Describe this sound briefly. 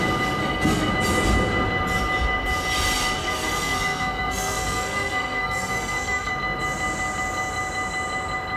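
A train rumbling on the tracks at a Dutch level crossing.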